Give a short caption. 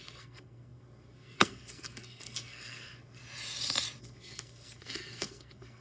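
Hands handling a plastic toy washing machine and tearing its cardboard box.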